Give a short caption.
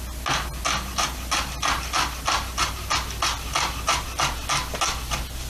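Kitchen knife slicing small sweet peppers on a plastic cutting board.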